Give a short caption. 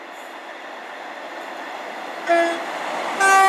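British Rail Class 60 diesel locomotive approaching fast with a steel train: a growing rumble.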